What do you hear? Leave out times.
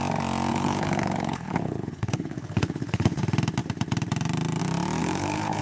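Small single-cylinder ATV engine revving up and down over and over as the quad churns and spins its tyres through deep mud.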